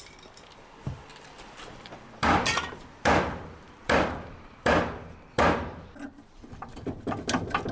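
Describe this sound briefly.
Hammer blows on the steel steering arm of a Toyota KE70 Corolla, knocking out the old roll centre adjuster. Six sharp, ringing strikes.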